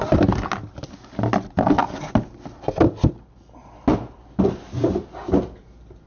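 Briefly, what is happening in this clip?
Shrink-wrapped cardboard hobby boxes being slid out of a corrugated cardboard case and set down in a stack.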